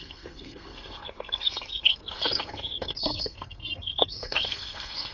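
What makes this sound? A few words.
chick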